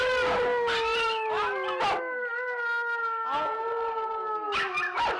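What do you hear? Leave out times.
Several dogs howling together in long, slowly falling notes that overlap one another.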